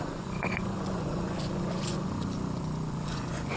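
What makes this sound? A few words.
mortar and pestle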